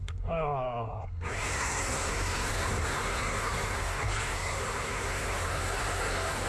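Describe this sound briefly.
A DeWalt 60-volt brushless battery chainsaw cutting through a large ash log, its motor whining in and out of the cut. A tractor engine idles underneath with a steady low hum.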